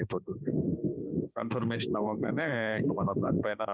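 Speech: a voice talking, its words unclear.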